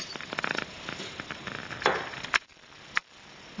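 Handling noises from thin sheet metal and copper parts being moved about: a quick rattle of small clicks in the first second, then two sharp knocks about two seconds in.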